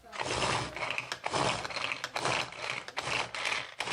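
Hand-powered pull-cord food chopper pulled over and over, about two pulls a second, dicing apple pieces finely.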